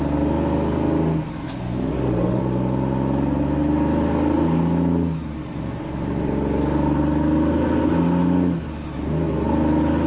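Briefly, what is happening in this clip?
Straight-piped diesel truck engine, heard from inside the cab with the windows down, pulling hard up through the gears: the revs climb and drop at each of about seven upshifts.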